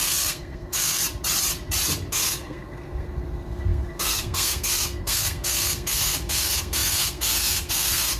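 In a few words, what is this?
spray gun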